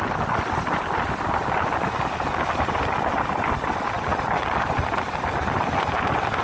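Wind rushing over the microphone on a moving motor scooter, with the scooter's road and engine noise beneath it.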